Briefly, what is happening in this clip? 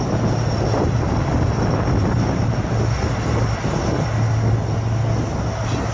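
C-130 Hercules turboprop engines running as the transport taxis along the runway: a steady low drone with an even high whine.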